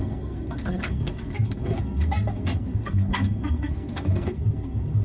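Scattered light clicks and scrapes of a plastic spoon and cup, over a low steady hum.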